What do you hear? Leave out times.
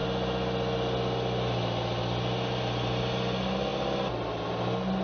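Compact loader's engine running steadily with a steady whine over it while its sweeper-collector attachment picks up fallen leaves from the lawn.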